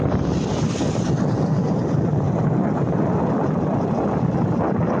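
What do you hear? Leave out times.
Wind rumble on the microphone from riding a motorcycle, with the motorcycle's engine and tyre noise underneath.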